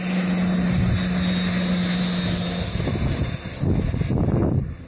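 Radio-controlled L-39 Albatros model jet's engine running at high power as the model rolls over the grass: a loud, steady jet hiss with a low hum. The hiss fades after about three seconds as the jet moves away, leaving gusty rumbling.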